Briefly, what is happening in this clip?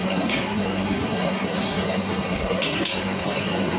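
Forks and spoons clinking and scraping on steel plates, with a few sharp clinks, amid the mouth sounds of eating and slurping spicy noodles. A steady low hum runs underneath.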